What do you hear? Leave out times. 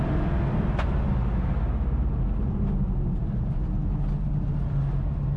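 Porsche 993 Cup's air-cooled flat-six at racing speed, revving up and dropping back again and again as it works through the gears.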